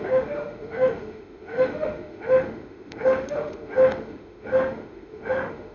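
A dog barking over and over in a steady series, about one bark every three-quarters of a second, with a few sharp clicks in between.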